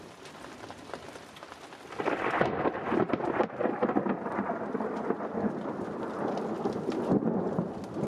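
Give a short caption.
Thunderstorm with rain falling and thunder rumbling.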